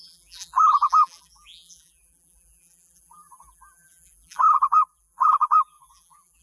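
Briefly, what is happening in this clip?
Zebra dove (perkutut) calling.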